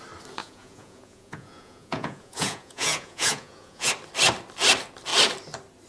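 About eight rasping, scraping strokes in a steady rhythm, roughly two to three a second, from a hand tool working at the wooden rail-to-newel-post joint, after a couple of faint clicks.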